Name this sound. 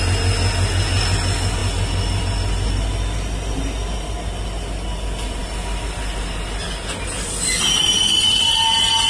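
diesel locomotive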